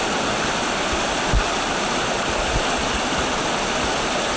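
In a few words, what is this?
stream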